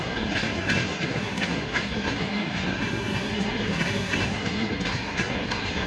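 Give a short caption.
Railway train running on the track: a steady rumble of wheels on rails with a clickety-clack of wheel clicks over rail joints.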